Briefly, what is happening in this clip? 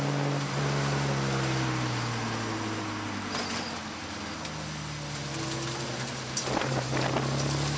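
Race car engine heard from inside the stripped cabin.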